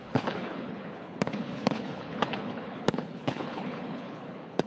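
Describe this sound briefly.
Aerial fireworks display.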